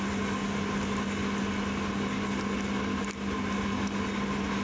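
A steady low hum with constant background hiss, unchanging throughout, with one brief dip about three seconds in.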